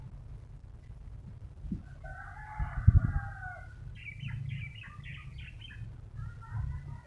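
A rooster crowing faintly once, a drawn-out call of about a second and a half, followed by a quick run of short, higher-pitched calls. A dull low thump comes about three seconds in.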